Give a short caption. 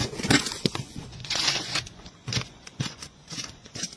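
Plastic wrapping on packs of toilet paper and kitchen paper crinkling and rustling in short, irregular bursts as the packs are handled and stacked on a shelf.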